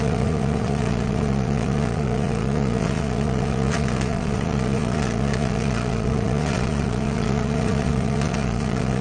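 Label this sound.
leaf vacuum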